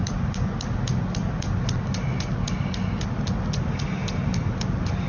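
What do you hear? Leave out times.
Newton's cradle.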